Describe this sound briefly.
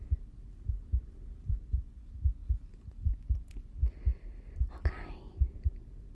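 A heartbeat heard through a stethoscope.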